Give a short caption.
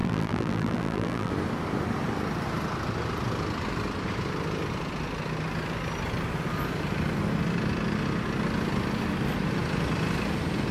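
Street traffic.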